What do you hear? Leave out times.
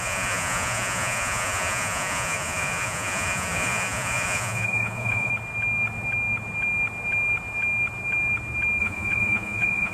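NOAA 19 weather satellite's APT image signal, received by an RTL-SDR and played as FM-demodulated audio.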